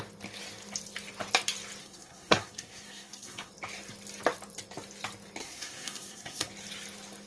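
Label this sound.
hand mixing food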